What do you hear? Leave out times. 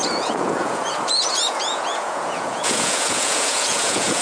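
Water rushing over rocks in a small stream, a steady noise.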